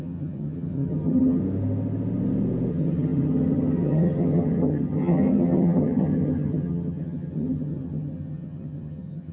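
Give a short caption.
A 2004 Chevrolet SSR's 5.3-litre Vortec V8 heard at its Flowmaster dual exhaust.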